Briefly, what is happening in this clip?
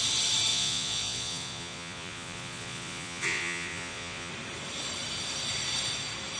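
Thin embossed aluminium stucco sheet swishing and rustling as hands slide over it, laying and pressing it flat onto plywood.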